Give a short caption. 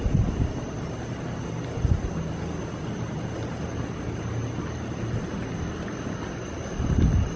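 Steady low outdoor rumble with two faint, steady high-pitched tones, broken by a handful of irregular dull low thumps.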